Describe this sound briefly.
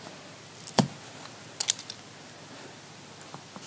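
Scattered faint clicks and small scrapes of a pry tool working around an iPhone 4's front panel, loosening it from its adhesive.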